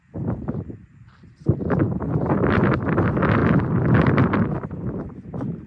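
Gusty wind buffeting the microphone, a rough rumbling rush that starts suddenly about one and a half seconds in and eases near the end.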